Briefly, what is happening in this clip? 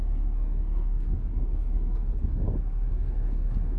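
Steady low rumble of wind buffeting a phone microphone.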